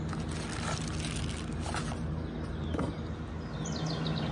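Cardboard packaging being handled: soft rustling and a sharp click about three seconds in, over a steady low hum.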